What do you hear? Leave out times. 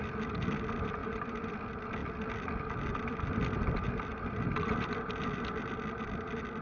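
A vehicle engine running at a steady speed, with a constant hum and gusty wind rumble on the microphone.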